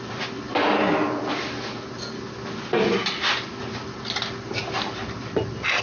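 Scattered metal clinks and knocks of hand tools, a tap and tap handle, being worked while a hole in a steel plate is hand-threaded. There are a few separate clinks, then a quick run of them near the end.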